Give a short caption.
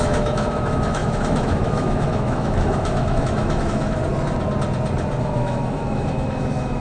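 Inside a moving trolleybus: the electric traction motor's whine slowly falls in pitch as the trolleybus slows, over a steady low hum and road rumble.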